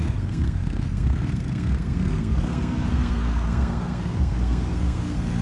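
Kawasaki KRX 1000 side-by-side's engine revving as it drives through a mud pit, with water and mud splashing. The engine note climbs from about two and a half seconds in.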